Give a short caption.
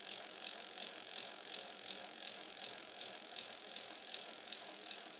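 A steady rapid ticking and rattle over a constant hiss, starting abruptly just after the cut and running on evenly.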